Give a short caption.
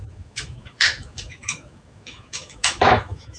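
Sharp, irregular clicks and taps of a pin punch on the Ruger PC Carbine's trigger housing as its cross pins are pushed out.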